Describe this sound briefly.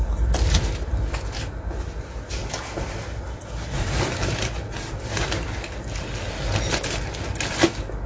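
Paper napkin and the paper wrapping under the fried chicken crinkling and tearing as they are handled.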